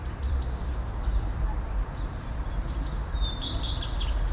all the mornings of the ... - may 8 2013 wed